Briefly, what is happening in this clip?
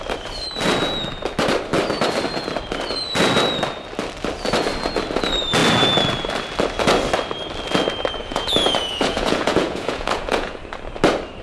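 Fireworks going off in quick succession: a dense run of bangs and crackling.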